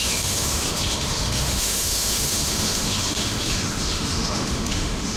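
Hot oil sizzling in a frying pan just after searing a pork tenderloin: a steady hiss that swells briefly about two seconds in.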